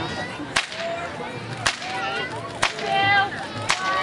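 Whip cracking four times, about once a second, each crack cutting a flower held in a person's mouth during a timed flower-breaking run. Crowd voices can be heard between the cracks.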